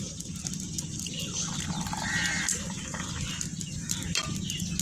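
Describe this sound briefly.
Crows cawing in bursts now and then, over clinks and knocks of a metal ladle against the aluminium tea pot and cup as milky tea is ladled out.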